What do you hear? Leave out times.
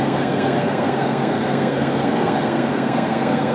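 Roland Z602 light aircraft's piston engine and propeller droning steadily in flight, heard loud inside the cabin with a constant hum and rushing air noise.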